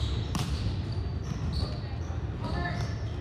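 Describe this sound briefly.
Indoor volleyball rally sounds in a large, echoing gym: sharp slaps of the ball being hit and bouncing on the hardwood floor, scattered among players' voices, over a steady low rumble.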